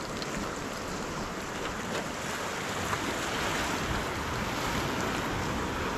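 Ocean surf washing against the rocks, a steady wash that builds a little about halfway through, with wind buffeting the microphone.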